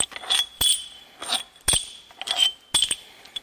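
Loose steel cylinder-head bolts and nuts clinking against each other in a hand: about ten sharp, irregular metallic clinks, each with a brief bright ring.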